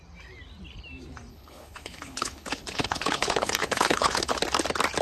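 A small outdoor crowd applauding, the clapping building up about two seconds in and running on loud. A few bird chirps are heard just before it.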